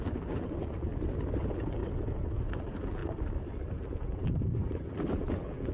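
Touring bicycle rolling over a rough stony track: a steady rumble from the tyres on rock, with a few scattered knocks and rattles from the bike over the bumps.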